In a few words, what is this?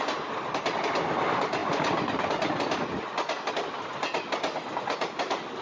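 train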